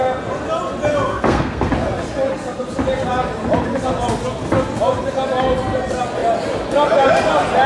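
Spectators and cornermen shouting in a hall during a kickboxing bout, with a few sharp thuds of punches and kicks landing.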